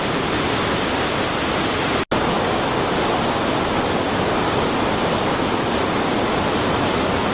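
River water rushing over a stepped weir: a loud, steady roar of falling, churning water, broken by a momentary dropout about two seconds in.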